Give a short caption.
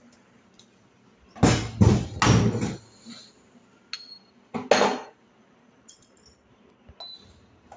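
Midea dishwasher being shut and started.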